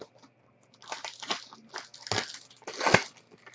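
Foil wrapper of a trading-card pack crinkling and tearing as it is opened by hand, in several rustles, the loudest about two and a half seconds in.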